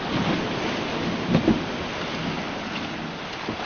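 Small waves washing and foaming over sand and rocks in shallow water, with a couple of faint knocks.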